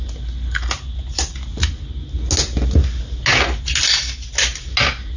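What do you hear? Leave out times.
Irregular light clicks and taps from hands working a nylon-cord macrame bracelet strung with glass beads on a tabletop.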